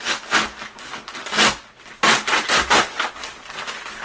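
A brown paper package with packing tape being torn open and crumpled by hand, in a series of irregular rustling rips, loudest a little past two seconds in.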